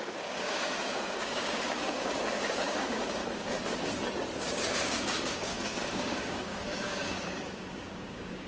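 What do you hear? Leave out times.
CSX freight train's boxcars rolling past close by, steel wheels clattering in a regular clickety-clack over the rail joints along with a steady rumble.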